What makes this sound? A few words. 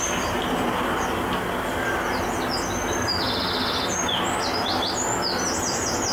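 songbird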